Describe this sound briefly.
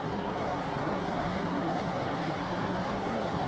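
The diesel engine of a High Speed Train's Class 43 power car running steadily as the train pulls slowly into a platform, a continuous engine rumble with a faint steady whine.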